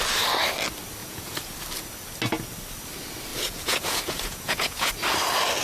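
Light clicks, taps and brief rustles of camp gear being handled, with one sharper knock about two seconds in.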